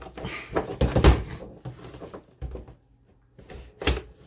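Scissors snipping and a cardboard-and-plastic toy box being handled, giving a series of short clicks, knocks and rustles. The loudest clatter comes about a second in, with a few more knocks near the end.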